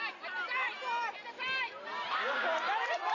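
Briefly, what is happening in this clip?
Many voices of children and spectators shouting and calling over one another during a children's football match.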